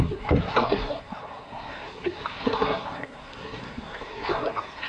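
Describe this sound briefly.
Canoe paddle strokes in calm water.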